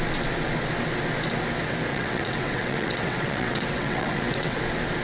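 Computer mouse button clicking, about seven short click-clacks roughly once a second, as items are selected one after another. The clicks are faint over steady room hiss.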